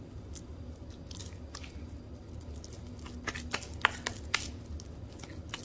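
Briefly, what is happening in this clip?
Hands scooping and patting raw ground turkey mixture into a patty: soft wet squishing.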